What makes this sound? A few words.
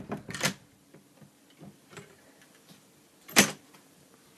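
knocks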